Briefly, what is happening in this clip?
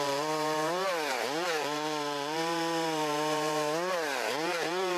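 Poulan Wild Thing two-stroke chainsaw revving and working through a log in four cuts. The engine note rises and falls between cuts and settles to a steady, lower pitch while the chain is in the wood.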